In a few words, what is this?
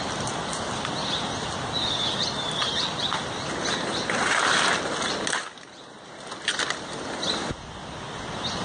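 rustling leaves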